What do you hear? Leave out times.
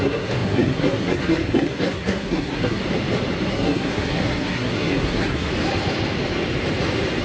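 Freight train wagons rolling past, a steady rumble with the clatter of steel wheels on the rails.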